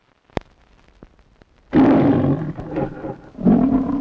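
The MGM logo lion roaring twice, first about two seconds in and again near the end. Before the roars there are a couple of sharp pops and faint crackle from the old film soundtrack.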